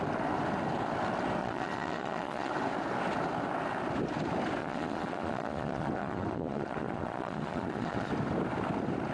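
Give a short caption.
Mil Mi-24 attack helicopter's twin turbine engines and main rotor running as it flies low, a steady loud noise with a beat from the rotor blades.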